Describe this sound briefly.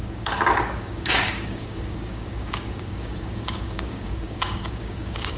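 Small hard plastic cases clicking and snapping as they are handled and pulled apart, with a metal tool scraping inside one. The clicks are scattered.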